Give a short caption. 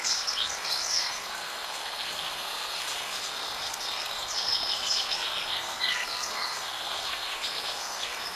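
Songbirds chirping and trilling in short phrases throughout, over a faint steady background hiss.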